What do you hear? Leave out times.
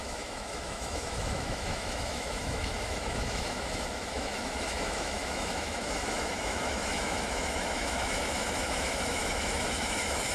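Case IH 6130 combine harvester with a 12-row corn header running while it harvests standing corn. A steady machine drone with whining tones grows gradually louder as the combine comes closer.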